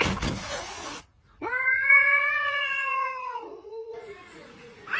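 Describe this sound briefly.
Cats in a standoff.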